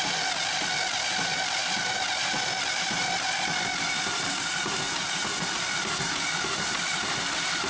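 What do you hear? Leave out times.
Electric screwdriver motor running steadily with a whine, turning a 4-inch PVC pipe in a homemade jig. 220-grit sandpaper is held against the spinning pipe, adding a steady hiss.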